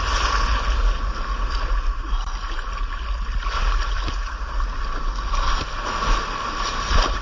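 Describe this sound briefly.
Seawater surging and washing around a GoPro held at the waterline, with a heavy low rumble from the water against the microphone.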